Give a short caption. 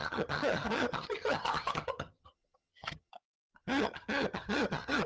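A man laughing loudly in two long bouts of rapid pulses.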